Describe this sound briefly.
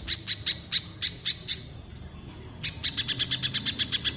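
Little spiderhunter singing.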